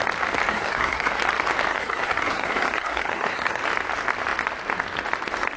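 Audience applauding: a dense, steady run of many hand claps.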